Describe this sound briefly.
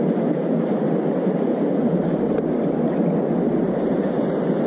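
Shallow river water running steadily over stones in a riffle, a constant rushing.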